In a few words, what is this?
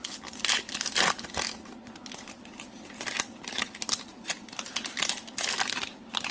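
card pack wrapper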